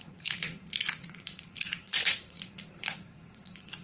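A Toxic Waste candy wrapper crinkling and crackling in the hands as it is pulled and twisted to tear it open. It comes in several short rustles, the loudest a little past the middle.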